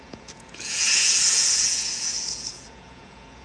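A man's long breath, drawn or let out through the nose or teeth, lasting about two seconds from about half a second in, while he is crying.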